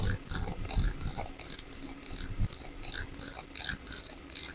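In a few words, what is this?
comb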